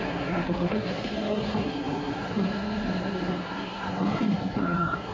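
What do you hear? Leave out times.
Hydraulic excavator's diesel engine running steadily.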